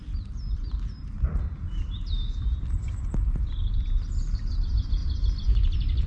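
Small songbird singing: a few short whistled notes that swoop down and up, then a fast twittering run of notes from about three and a half seconds in, over a steady low rumble.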